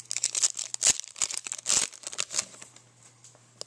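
Foil trading-card pack wrapper crinkling in the hands, a dense run of crackles for about three seconds that then dies down to a few faint ticks.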